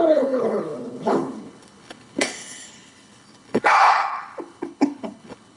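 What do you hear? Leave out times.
Shih Tzu howling: one long howl that slides down in pitch.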